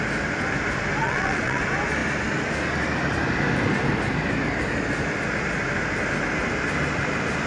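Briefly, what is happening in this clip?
Vertical wind tunnel for indoor skydiving running at flying speed: a loud, steady rush of air.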